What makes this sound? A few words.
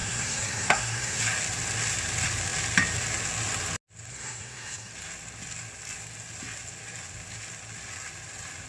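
frying rice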